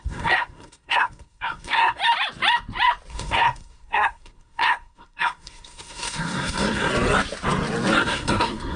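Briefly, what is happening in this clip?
Hound puppies play-fighting: short high yips and barks in quick flurries, mixed with low play growls. Their paws scuffle on newspaper.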